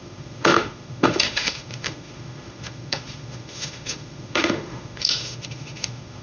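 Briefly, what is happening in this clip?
Light plastic clicks and taps as a clear rubber stamp on an acrylic block is picked up, inked on an ink pad and pressed onto card stock.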